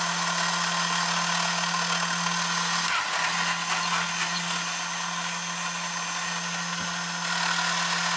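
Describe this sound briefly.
Small electric motor and gear train of a battery-operated tin toy whirring steadily as it runs through its motions, with the level swelling and easing as the actions change and a few sharp clicks along the way.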